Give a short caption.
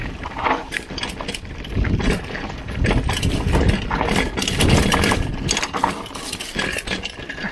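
Hardtail mountain bike riding fast down a rough dirt trail: tyre noise with a dense, irregular rattle of knocks from the bike over the bumps.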